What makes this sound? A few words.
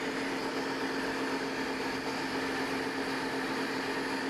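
blender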